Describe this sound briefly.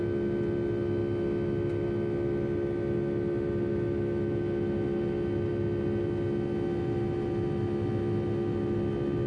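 Rolls-Royce RB211 turbofan on a Boeing 757-200 at climb power, heard from inside the cabin: a steady, loud jet drone with several steady whining tones over a rush of air.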